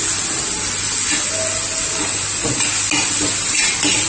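Chopped onions sizzling faintly in a flat pan as a spatula stirs them, with several sharp taps and scrapes of the spatula against the pan.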